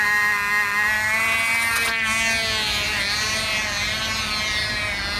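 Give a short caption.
A Cox .049 Sure Start glow engine on a control-line model plane running flat out at a high, steady buzzing pitch.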